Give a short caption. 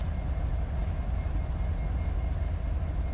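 Diesel locomotive engine running steadily with a deep, even rumble.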